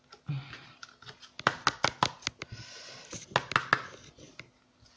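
Glittery cardstock and craft pieces being handled on a cutting mat: rustling and scraping, with two quick runs of light clicks and taps about one and a half and three and a half seconds in.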